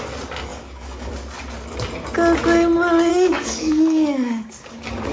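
Baby walker rolling on a wooden floor, with a low steady rumble. About halfway through, a drawn-out wordless voice is held on one note, then slides down.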